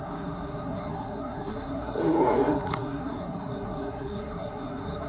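A vehicle horn gives one steady blast of about half a second, about two seconds in, over steady outdoor background noise. A faint, high chirping repeats evenly, several notes a second.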